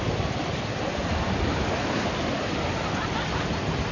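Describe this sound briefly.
Steady wind buffeting the microphone over small waves washing onto the shore.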